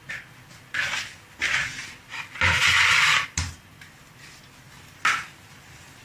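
Hands working soft dough in a plastic bowl, with short rubbing and squishing sounds. About two and a half seconds in comes a loud thump and a brief scraping rush as the dough is turned out of the bowl onto the granite counter, with a second thud just after and one sharp knock a couple of seconds later.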